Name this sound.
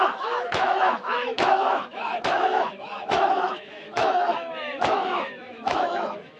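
chest-beating crowd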